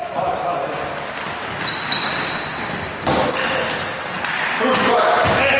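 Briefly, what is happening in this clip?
Basketball bouncing on a wooden gym floor during play, with many short high-pitched sneaker squeaks and players calling out.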